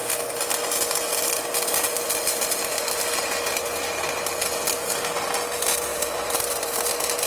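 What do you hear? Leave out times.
A steady crackling hiss with a constant humming tone, from a copper-to-aluminium joint in a Wago lever connector overloaded with about 170 amps, with the wire overheating and smoking.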